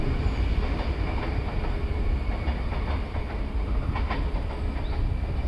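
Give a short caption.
NS VIRM double-deck electric train running away down the track, its rumble easing.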